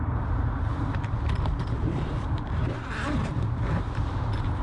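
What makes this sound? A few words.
pet carrier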